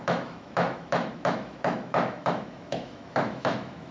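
A pen tapping and knocking on a smart board's screen as words are handwritten: a quick, slightly uneven run of sharp taps, about three a second, each with a short ringing tail.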